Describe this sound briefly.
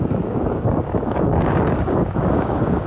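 Wind buffeting the microphone over sea water sloshing in shallow surf, in uneven gusts.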